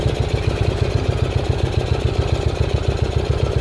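Freshly overhauled Yamaha SRX motorcycle engine running at low revs with a steady, even rhythm of exhaust pulses. It is being run in gently after the rebuild, not revved hard.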